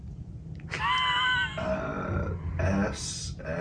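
A person's voice: a drawn-out, wavering vocal sound about a second in, then a few short muttered words with hissy consonants, as in hesitantly reading out letters.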